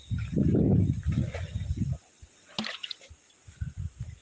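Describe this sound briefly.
Gusts of wind buffeting the microphone in irregular low rumbles that come and go.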